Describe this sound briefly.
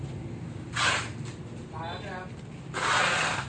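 Packing work: several short hissing bursts.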